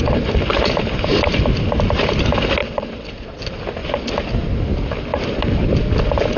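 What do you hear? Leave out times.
Mountain bike rolling fast down a rough dirt singletrack: a low rumble of tyres on the ground, broken by irregular sharp clicks and rattles as the bike jolts over stones and roots.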